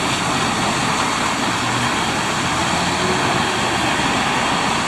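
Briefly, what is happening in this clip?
City road traffic on wet asphalt: lorries and cars driving past, with engine noise under a steady hiss of tyres on the wet road.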